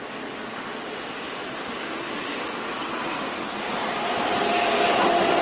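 Keihan 7200-series electric commuter train running toward and past, its rolling noise growing louder over the second half, with a steady whining tone joining in.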